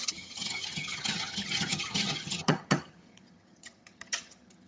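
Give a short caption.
Wire whisk stirring a milky bread mixture in a glass mixing bowl: rapid clinking of the wires against the glass with sloshing liquid, in two spells with a short pause between.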